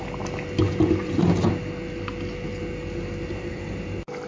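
A few metallic clinks about one and a half seconds in, as a lid is set on a stainless steel cooking pot, over a faint steady hum.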